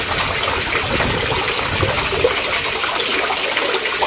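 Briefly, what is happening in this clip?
Water splashing and trickling in a two-tier garden fountain, falling from the upper bowls into the basin.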